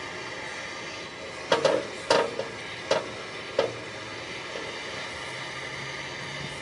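Handheld propane torch hissing steadily as its flame heats a rusted exhaust flange bolt. Four or five sharp pops or knocks come between about one and a half and three and a half seconds in.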